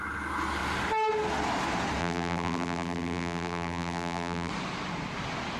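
Passenger train passing close at speed: a loud, steady rush of wheels on rails and wind noise. A horn tone is heard at the start and stops within the first second.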